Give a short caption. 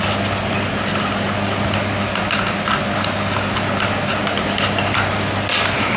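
Small Phillips screwdriver clicking and scraping on the plastic frame of a Syma X5C quadcopter while screws are backed out of the propeller guards, with light handling of the plastic; scattered small clicks.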